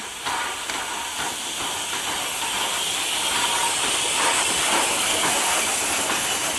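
Steam locomotive drawing into a station, a steady hiss of steam growing louder, with faint clicks.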